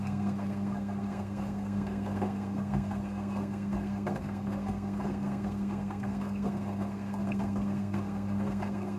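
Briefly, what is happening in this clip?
Midea front-loading washing machine on its rinse cycle.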